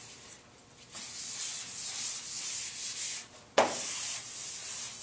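Chalkboard eraser rubbing across the blackboard, wiping off chalk in a steady scratchy hiss that starts about half a second in. A single sharp knock comes about three and a half seconds in, and then the rubbing goes on.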